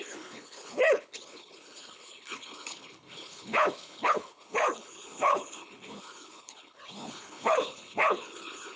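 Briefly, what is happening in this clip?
A dog barking at a remote-control toy truck it is chasing in play. About twenty short, sharp barks come in four runs.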